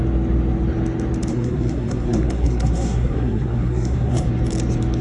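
Small paintbrush tapping and brushing Mod Podge onto glitter cardstock: faint, scattered scratchy ticks, over a steady low hum.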